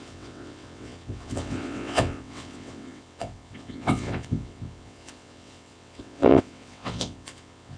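Metal saildrive parts being pulled apart and handled on a workbench: scattered light knocks and clinks as the flange with the old rubber diaphragm comes off, and one sharp, loud knock late on as a part is set down or struck against the bench.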